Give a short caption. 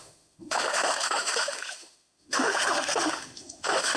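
A spinning rod's tip slapping and churning the lake surface in about five separate bursts of splashing, used to draw predatory fish such as perch and pike, which come to the noise of splashes.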